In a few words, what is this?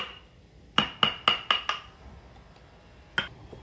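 mallet and gouge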